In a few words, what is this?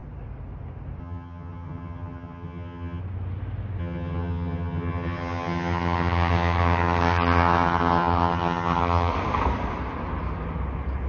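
car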